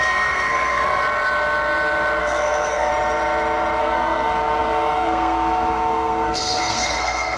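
A loud chord from a studio sampler played over the monitors, several tones held steady for about six and a half seconds before cutting off, followed by a short burst of hiss near the end.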